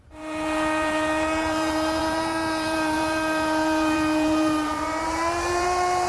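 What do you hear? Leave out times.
Handheld router with a bearing-guided rabbeting bit cutting a rabbet along the edge of a mesquite top.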